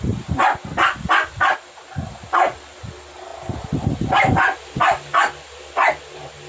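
A dog barking in short, separate barks, about ten of them in a few quick clusters, stopping about two-thirds of the way through.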